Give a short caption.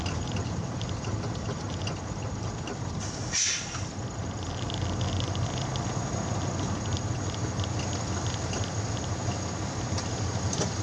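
Container truck's diesel engine running and road noise, heard from inside the cab as a steady low drone.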